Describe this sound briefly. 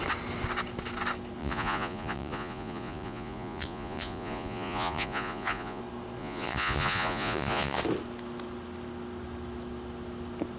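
Handling noise from a mobile radio and its cables.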